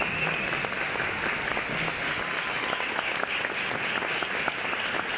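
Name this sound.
applause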